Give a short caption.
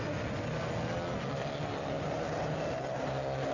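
Renault Clio rallycross race cars running at race pace, their engine notes rising and falling as they accelerate and change gear around the circuit.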